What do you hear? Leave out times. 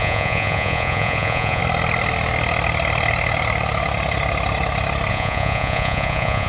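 Tractor engine sound running steadily at a low idle, a continuous low rumble without a break, coming with an RC toy tractor towing another.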